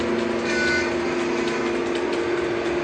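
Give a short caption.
Sound-fitted model Deltic diesel locomotive's engine drone, a steady hum of several low tones that starts abruptly.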